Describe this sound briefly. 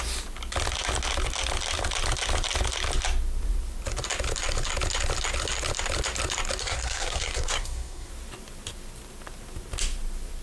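Typing on a stock HHKB Pro 2 with 45 g Topre electrocapacitive switches and PBT keycaps.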